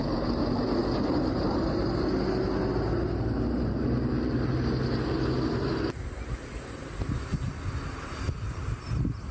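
A motor runs with a steady hum for about six seconds. Then the sound changes to gusts of wind buffeting the microphone.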